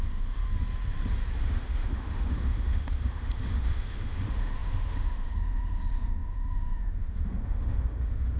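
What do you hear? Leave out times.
Wind rushing over the camera microphone and the low rumble of a Leviathan giga coaster train speeding along its steel track through the hills.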